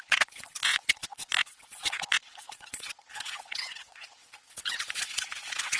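Very cold snow crunching and squeaking underfoot and under knees, with rustling and clicks of gear being handled: a string of short, irregular sounds.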